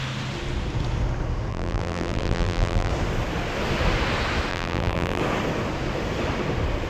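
Sea waves washing and surging, with wind buffeting the microphone; the surf swells up about one and a half seconds in.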